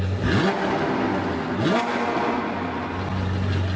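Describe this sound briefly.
Sports car engine revving and running hard through the gears.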